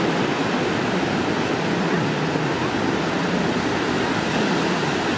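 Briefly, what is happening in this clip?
Heavy surf from a hurricane swell breaking onto the beach: a steady, even rush of whitewater with no single crash standing out.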